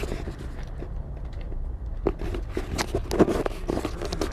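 Handling noise: irregular scrapes, rustles and knocks, the loudest cluster about three seconds in, over a steady low rumble.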